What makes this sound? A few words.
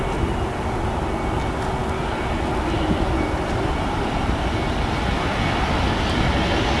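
jet airliner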